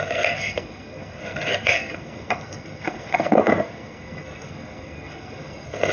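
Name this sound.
knife chopping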